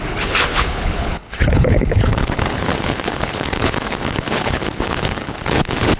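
A person falling on the rock steps of a cave with the camera in hand: a heavy thud about one and a half seconds in, then a run of knocks, scrapes and rustling as the camera is jostled, and another hard bump near the end.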